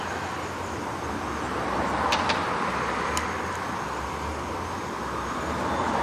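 Road traffic: a steady low engine hum with vehicles passing by, swelling twice, about one and a half seconds in and again near the end, with a few short sharp clicks.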